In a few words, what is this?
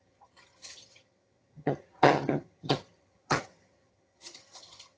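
handling noise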